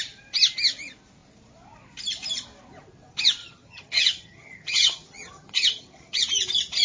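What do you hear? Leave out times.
Baby parrots (green parakeet chicks) calling with short, harsh squawks.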